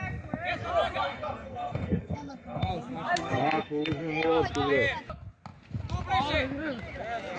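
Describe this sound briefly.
Several voices shouting and calling out across a football pitch, with a few sharp knocks scattered among them.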